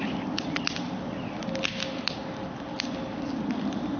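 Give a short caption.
Wood bonfire crackling, with irregular sharp pops and snaps from the burning logs over a steady low rushing noise.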